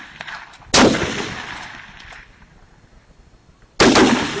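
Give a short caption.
Three big-bore rifle shots from 7.92 mm Mauser rifles.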